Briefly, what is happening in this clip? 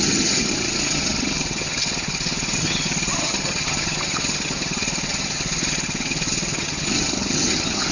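Small internal-combustion engine of a radio-controlled Cessna 177 Cardinal scale model, revving up and down again and again as the model taxis on grass.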